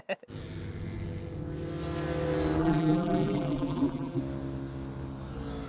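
Custom BMW R nineT race bike's boxer twin, with a freer-flowing exhaust, running hard past on track. It grows louder to a peak about halfway through while its pitch slowly sinks, then fades.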